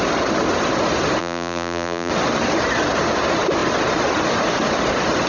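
Steady rush of water cascading down a rocky waterfall stream, with one brief tap about three and a half seconds in.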